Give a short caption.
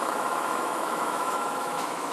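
Vectrax CNC mill's spindle running in low range at about 300 RPM.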